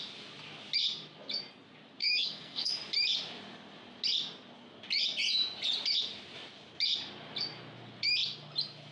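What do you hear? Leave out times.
A caged group of Fischer's lovebirds calling.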